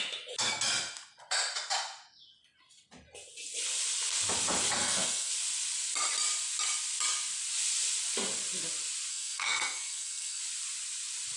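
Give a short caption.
Shredded cabbage stir-frying in a wok over a gas flame: a steady sizzle with the spatula scraping and clacking against the pan.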